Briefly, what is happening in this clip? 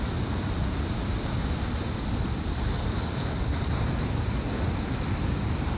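Heavy sea surf breaking and washing in foam over a rocky shore: a steady rushing noise with no pauses.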